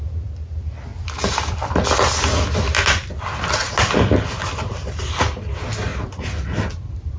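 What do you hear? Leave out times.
Pages of a large hardcover textbook being turned, paper swishing and rustling again and again, with a few sharp knocks as the books are handled and set down on a desk.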